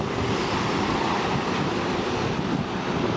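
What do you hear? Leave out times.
Wind buffeting the microphone, a steady low rumble, with distant engine noise underneath.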